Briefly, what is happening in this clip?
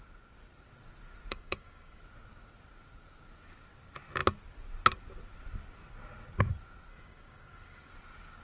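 Handling noise from a parachute canopy and its lines being gathered up by hand.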